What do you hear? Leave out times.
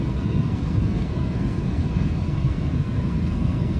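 Airliner cabin noise on a landing approach: a steady low rumble of jet engines and airflow, with a thin whine that sinks slightly in pitch.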